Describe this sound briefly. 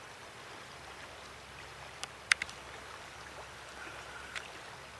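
Steady rushing of river water, with a few short sharp clicks.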